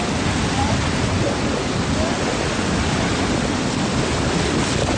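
Water rushing and splashing past the hull of a moving lake ferry, with wind buffeting the microphone.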